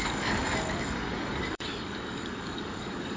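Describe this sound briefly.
Wetland ambience: a steady background rush with scattered short, high bird chirps and a few waterfowl calls, quacking and honking.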